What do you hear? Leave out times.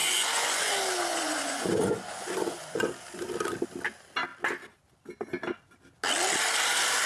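Handheld angle grinder with a thin abrasive disc cutting and grinding a flat steel bar: a steady, loud, hissing grind over the motor's whine.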